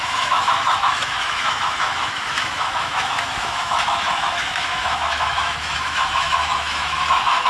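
Battery-powered Plarail toy trains running on plastic track: a steady whirring of small motors and gearboxes with a faint clicking, and a thin motor whine that comes and goes.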